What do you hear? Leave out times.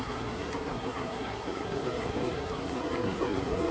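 Container freight train hauled by an EF81 electric locomotive crossing a steel girder railway bridge.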